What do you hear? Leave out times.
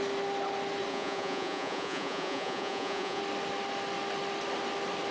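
Steady machine hum with a constant tone from the idle PADE 5-axis CNC woodworking centre, which is not cutting.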